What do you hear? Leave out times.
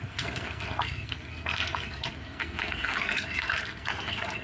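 Small splashes, trickles and drips of water as bare feet and wet hands move through a shallow muddy drain, a scatter of short uneven splashes.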